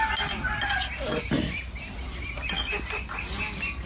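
Metal spoons clinking against ceramic bowls and plates as food is served: a few sharp clinks, the loudest about half a second in, another just under a second in and one more near the three-second mark.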